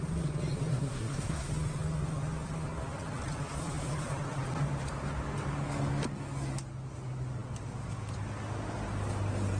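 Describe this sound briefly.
Road traffic: motor vehicle engines running steadily at the roadside, with their pitch shifting now and then as vehicles idle and move, and voices in the background.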